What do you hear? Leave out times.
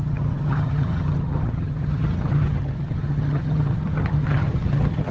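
Harley-Davidson Street Glide Special's Milwaukee-Eight 107 V-twin running at a steady highway cruise, with wind buffeting the microphone.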